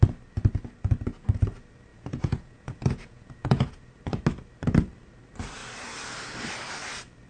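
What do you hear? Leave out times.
Fingertips tapping quickly and irregularly on the lid of a cardboard shoebox.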